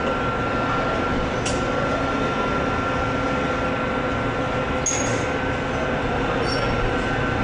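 Car assembly-hall ambience: a steady machinery hum with a faint high whine, broken by a few light metallic clinks, the sharpest about five seconds in.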